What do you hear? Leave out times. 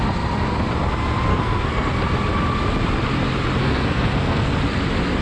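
Go-kart engine heard onboard, its pitch rising as it revs out along the straights and dropping off into the corners several times. It runs over a constant rush of wind and tyre noise.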